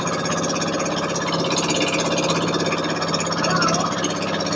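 Motorboat engine running steadily, heard from on board the moving boat.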